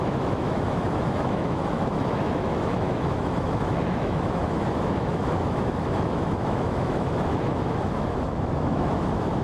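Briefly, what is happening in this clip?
Steady rush of air past a glider in flight, with wind buffeting the microphone.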